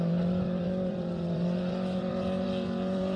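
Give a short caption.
Small rally hatchback's engine held at high, steady revs, its driver trying to drive the car out of deep mud where it is stuck.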